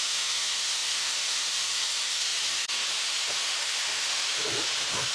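Rabbit pieces frying in hot oil in a wide paella pan, a steady loud sizzle, while they are turned with a metal spatula.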